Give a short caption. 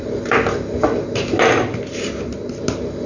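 Light kitchen clicks and knocks.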